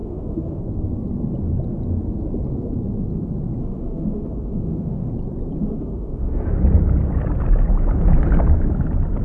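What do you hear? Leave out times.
Underwater ambience: a steady, low, muffled rushing wash of water.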